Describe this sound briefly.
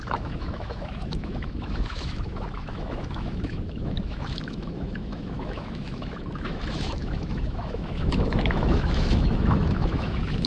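Kayak being paddled.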